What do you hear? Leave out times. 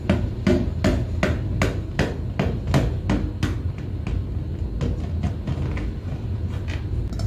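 Knocks and clinks of cookware being handled: a few separate knocks of a metal pot and tray.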